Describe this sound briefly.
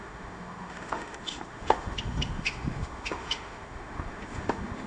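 Tennis rally on a hard court.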